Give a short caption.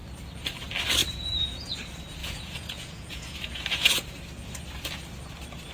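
Red junglefowl rooster preening, its feathers rustling in short, irregular bursts with light clicks.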